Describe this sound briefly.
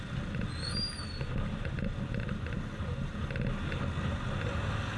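A motorcycle riding through town traffic, its engine running under a steady rumble of road and wind noise.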